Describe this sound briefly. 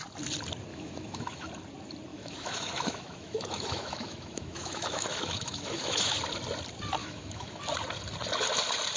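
Shallow water splashing and sloshing as someone wades and gropes about in it with their hands, with scattered small splashes and clicks.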